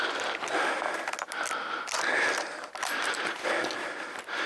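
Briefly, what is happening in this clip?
Close rustling and scraping as a handheld camera is carried and moved about.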